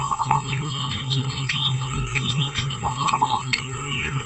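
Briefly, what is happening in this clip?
Wild birds and insects calling together.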